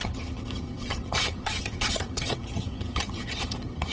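A deck of oracle cards being shuffled by hand: a quick, irregular run of soft clicks and slaps as the card edges flick and slide together.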